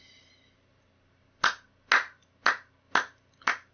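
One person's hands making sharp, evenly spaced strikes in appreciation, five of them at about two a second, beginning a little before halfway in.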